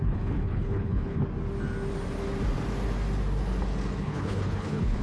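Komatsu wheel loader's diesel engine running steadily as the machine works, a continuous low drone with a held tone over it.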